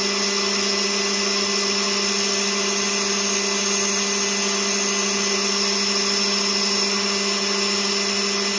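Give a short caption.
Hafco AL960B bench metal lathe running steadily at speed, a constant hum with a thin high whine, as an aluminium flywheel spins in the chuck and its face is sanded by hand.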